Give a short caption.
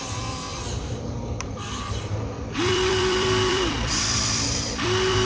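Electric motors of a Huina 1593 RC excavator whining in repeated short runs as the boom, arm and bucket move, each run starting and stopping abruptly, some holding one steady pitch.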